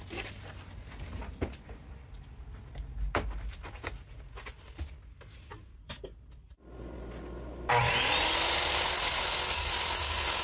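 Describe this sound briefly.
Cardboard being handled and taped, with scattered clicks, rustles and a few louder knocks.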